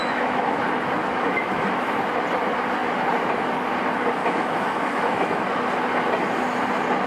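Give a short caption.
JR East E217 series electric multiple unit running between stations, heard from inside the car: a steady rolling noise of wheels on rail with a few faint steady tones.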